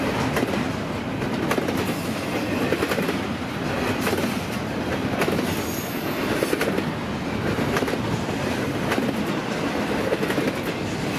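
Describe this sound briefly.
Railroad cars rolling past, their wheels clattering steadily over the rail joints.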